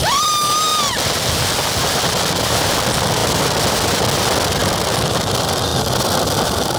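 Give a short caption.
Motorboat running at speed: a steady mix of engine and rushing water, with wind buffeting the microphone.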